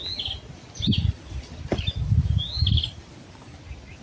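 Birds chirping in short calls, about five of them, over soft scrapes and thumps of hands working loose soil. A dull thump a little under a second in is the loudest sound.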